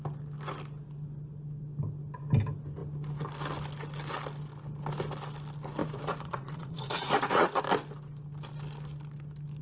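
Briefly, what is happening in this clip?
Heavily taped package being forced open.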